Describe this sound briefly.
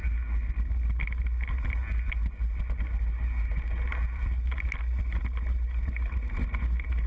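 Trek Superfly 29er mountain bike rolling over a rocky dirt trail: a constant low rumble of wind and vibration on the action camera's microphone, with frequent small clicks and rattles from the tyres and bike over the stones.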